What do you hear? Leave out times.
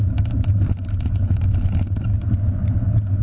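Steady loud low rumble of wind and rolling noise on a handlebar-mounted camera as a mountain bike is towed fast along a dirt trail by running sled dogs.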